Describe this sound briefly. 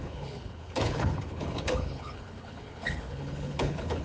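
Heil automated side-loader garbage truck running.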